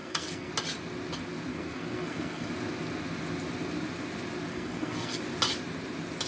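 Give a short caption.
Metal spatula scraping and clicking against a stainless steel wok as diced carrot, shallot and garlic are stir-fried in oil, over a steady frying sizzle. The spatula clicks come in two spells.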